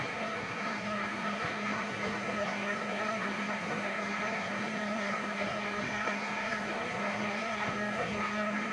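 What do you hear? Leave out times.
High-powered countertop blender running steadily at full speed on its hot setting, liquidising boiled beetroot and carrot in their hot cooking broth into smooth juice: an even motor whine with a low hum that never changes.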